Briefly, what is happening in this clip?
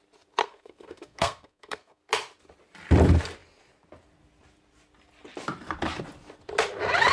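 Clicks and knocks of hand work on a Bosch GSH 11 E demolition hammer's casing and switch.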